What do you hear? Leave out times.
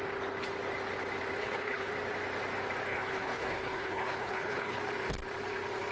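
An engine running steadily with a constant whine.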